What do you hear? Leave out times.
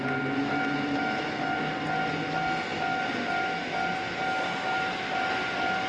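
Japanese level-crossing warning bell ringing with a steady two-tone note as an old electric railcar approaches. After a sudden cut.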